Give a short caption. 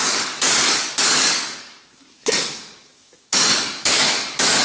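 Hammer blows on hard disk drives, smashing their metal casings.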